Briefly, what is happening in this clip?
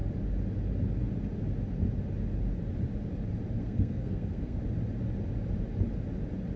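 Road noise inside a moving vehicle on a wet road.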